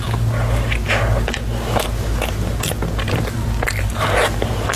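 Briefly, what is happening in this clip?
Close-miked chewing and biting of flaky salted egg yolk puff pastry: irregular crisp crackles and mouth clicks through the whole stretch, over a steady low hum.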